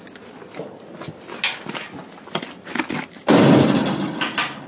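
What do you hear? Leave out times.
Metal access doors and panels on a tub grinder being handled: scattered clanks and knocks.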